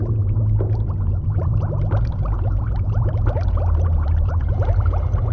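Liquid bubbling in laboratory glassware, a quick run of small rising bubble pops, over a steady low hum.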